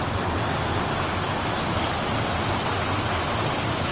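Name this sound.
stream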